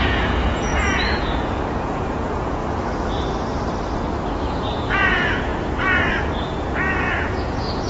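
A crow cawing outdoors: one harsh call about half a second in, then three more about a second apart near the middle, over faint steady outdoor hiss.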